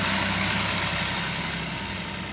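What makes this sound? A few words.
tractor engine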